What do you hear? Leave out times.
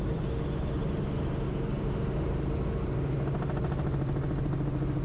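Helicopter running steadily: a loud, constant drone of rotor and engine with a strong low hum underneath.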